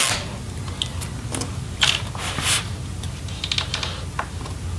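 Adhesive tape peeled off a laptop battery with a short rasp at the start, followed by scattered light clicks and taps of handling on the open laptop's plastic chassis.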